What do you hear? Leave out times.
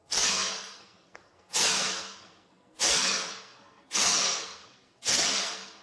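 Umarex Legends M712 CO2 blowback BB pistol fired in semi-auto, shot after shot, to empty the magazine. Each shot is a sharp crack with the slide blowing back.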